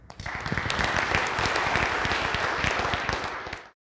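Audience applause: many people clapping at the close of a talk, starting about half a second in and cutting off suddenly just before the end.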